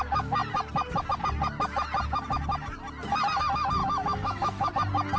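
Rapid, even strings of short honking waterfowl calls, about seven notes a second, with a brief break about two and a half seconds in.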